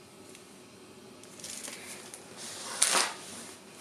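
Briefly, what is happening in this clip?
Groceries being shifted about in a plastic storage bin: rustling packaging and light knocks of cans and containers.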